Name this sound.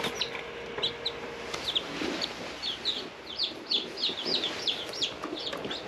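chick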